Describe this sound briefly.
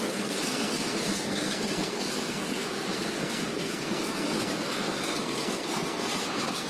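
Wheels of a long freight train of empty box and flat wagons rolling past, a steady rumble with clickety-clack over the rail joints.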